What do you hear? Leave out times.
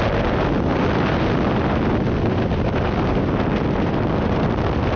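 Freefall wind rushing over a skydiver's camera microphone: a loud, steady roar of noise, heaviest in the low end.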